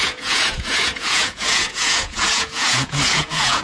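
A hand saw cutting through a wooden log in steady back-and-forth strokes, about three a second, cutting it into small pieces for firewood.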